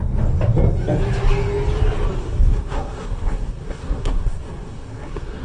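ThyssenKrupp elevator doors sliding open, with a faint whine from the door operator that drops slightly in pitch over about two seconds, followed by low rumbling handling noise and soft footsteps.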